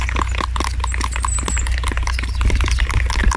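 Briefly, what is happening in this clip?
A metal fork beating thick egg batter in a plastic tub.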